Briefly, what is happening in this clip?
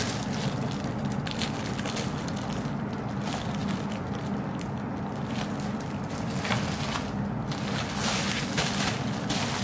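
Plastic packaging bag crinkling and rustling irregularly as it is handled, with a few sharper clicks among the rustles.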